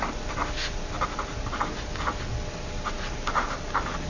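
Pen writing on paper: a faint run of short, irregular scratches as a word is written out by hand.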